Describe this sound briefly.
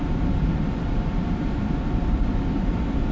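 Steady mechanical drone inside a large indoor hall: a low rumble with a hum of several steady tones over it, unchanging throughout.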